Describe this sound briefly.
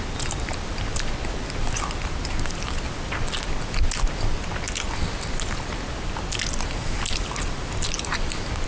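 A person chewing a mouthful of pot roast, carrots and potatoes, with irregular mouth clicks and smacks throughout.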